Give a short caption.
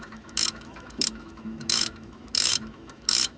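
Ratchet wrench with a spark plug socket loosening a spark plug.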